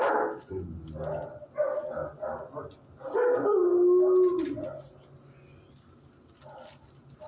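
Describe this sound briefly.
Several dogs barking in shelter kennels: a steady run of short yaps under sharp, loud barks.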